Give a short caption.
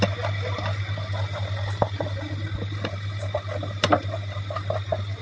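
Spatula stirring and scraping a thick mixture of ground paneer and condensed milk round a kadai.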